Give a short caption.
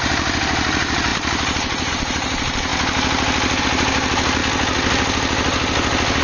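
Diesel engine of a mobile band sawmill running steadily, driving the saw through a gearbox. The running is steady.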